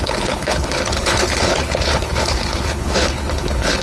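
Clear plastic bag crinkling and crackling as it is pulled open and a new pleated paper cabin air filter is slid out of it, with sharper crackles about half a second and just under two seconds in.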